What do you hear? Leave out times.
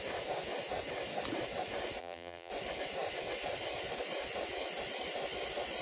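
Airbrush spraying gray paint, a steady hiss of compressed air and atomised paint.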